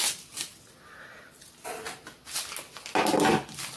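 Bubble wrap and packing paper crinkling and rustling in short bursts as a wrapped item is pulled loose, with the loudest rustle a little over three seconds in.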